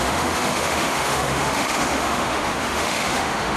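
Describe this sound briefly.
Steady traffic noise of a city street, heard as an even rumble and hiss.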